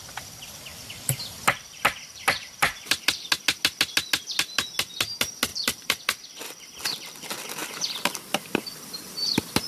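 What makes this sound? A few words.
knocks, insects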